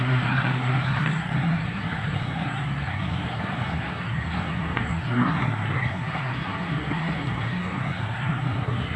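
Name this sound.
engine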